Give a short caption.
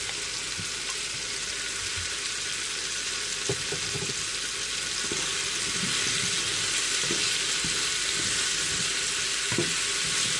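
Carrots and peppers sizzling as they sauté in a frying pan.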